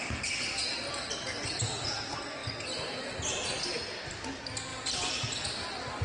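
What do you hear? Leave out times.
A basketball bouncing on a hardwood gym floor during live play, with voices calling out in the gym.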